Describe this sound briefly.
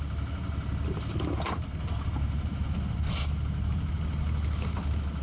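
Sailing yacht under way in a rough sea: a steady low drone.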